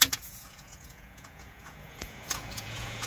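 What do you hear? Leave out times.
Plastic trim and a cable connector around a Citroën C4 Picasso's steering column being handled and unclipped: scattered small clicks and rattles.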